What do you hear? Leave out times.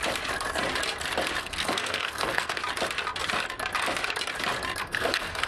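Agin Model A recycler pachinko machine paying out a jackpot: steel balls pouring through the jackpot mechanism in a dense, continuous metallic clatter.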